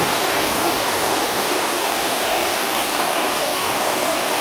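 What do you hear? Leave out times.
Clear mountain stream running over a shallow, rocky bed: a steady rush of water.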